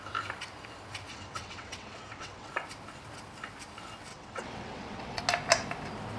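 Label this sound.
power tool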